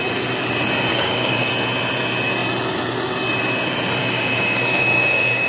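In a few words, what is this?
leaf blower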